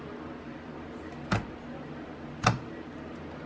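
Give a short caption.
Hand squishing and kneading a clear-glue-and-borax icy slime, giving about seven sharp wet pops and clicks.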